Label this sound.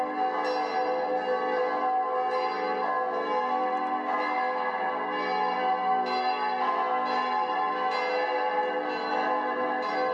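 church bell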